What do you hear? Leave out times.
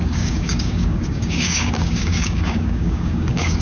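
Trading cards being slid one at a time from the front to the back of a hand-held stack: irregular papery swishes and flicks of card against card. A low steady hum runs underneath.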